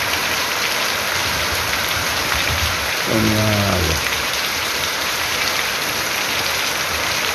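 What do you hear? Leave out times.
Heavy rain falling steadily, a dense, even hiss of drops on the ground and on leaves.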